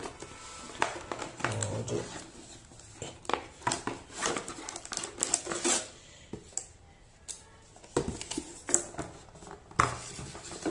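Plastic wrapping bag crinkling and a cardboard packaging box rustling and knocking as a boxed device is handled and lifted out: a run of irregular crackles and light taps.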